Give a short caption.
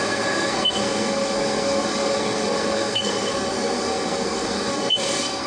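Haas SL-20 CNC lathe spindle running at about 2,000 RPM on its warmed-up 20 hp vector-drive motor: a steady whine of several tones.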